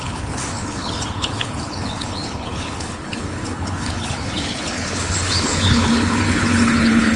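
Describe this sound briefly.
Footsteps of a person walking at an even pace, with small birds chirping now and then.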